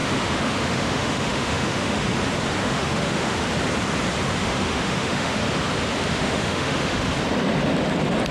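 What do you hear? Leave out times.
Steady rushing of water from a waterfall cascade pouring into a rocky river pool.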